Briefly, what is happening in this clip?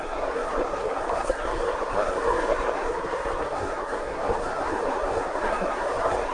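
A Himiway Zebra fat-tire e-bike rolling fast downhill at close to 30 mph: a steady hum that slowly rises in pitch as the bike gathers speed, over a constant rush of wind.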